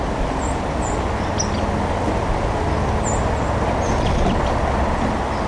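Small songbirds giving a few short, high chip notes, then a brief fluttering whoosh of wings about three and a half seconds in as a bird flies in close to the feeder. A steady low rumble of wind and ambient noise runs underneath.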